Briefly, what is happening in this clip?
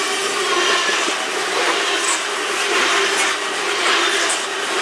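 CP coal train's steel coal cars rolling past at close range: a steady rumble and rattle of wheels on rail, with thin wheel squeals coming and going.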